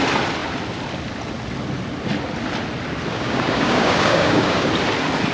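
Sea surf breaking and washing up the beach, surging twice: loudest at the start and again about three and a half seconds in, easing off in between.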